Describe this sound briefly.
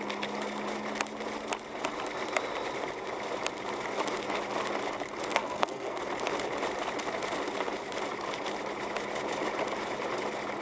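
A car driving on a snow-covered road, heard from inside the cabin: a steady engine hum with frequent irregular clicks and crackles.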